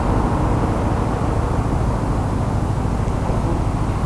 Berlin: Vermessungspunkt Friedel- / Pflügerstraße - Klangvermessung Kreuzkölln ::: 06.09.2010 ::: 00:52
Berlin, Germany, 6 September 2010, ~01:00